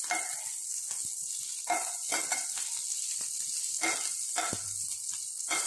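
Whole green chillies sizzling on a hot tava, with a metal spatula scraping and knocking against the pan several times as they are turned and pushed toward the middle.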